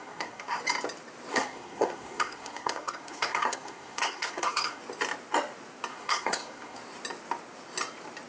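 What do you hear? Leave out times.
Long screwdriver tightening the mounting screws of a Noctua NH-C14S CPU cooler through the holes in its fin stack: faint, irregular metallic clicks and ticks as the tip works in the screw heads.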